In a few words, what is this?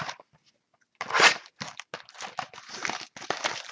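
shrink wrap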